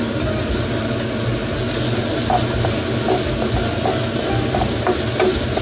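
Halved cherry tomatoes sizzling in oil with chopped onion in a frying pan, over a steady low hum. From about two and a half seconds in come light knocks of a wooden spoon stirring against the pan, the two strongest near the end.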